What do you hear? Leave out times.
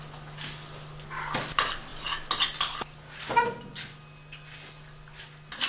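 Cutlery clinking and scraping on a plate during a meal, in irregular light clicks.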